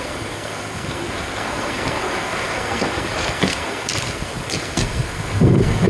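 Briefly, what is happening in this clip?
Wind buffeting a kayak-deck microphone.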